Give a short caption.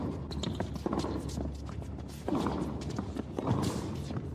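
Tennis serve and rally on a hard court.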